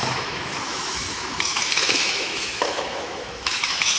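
Ice hockey play: skate blades scraping and hissing on the ice, with a few sharp clacks of sticks and puck, echoing in the rink.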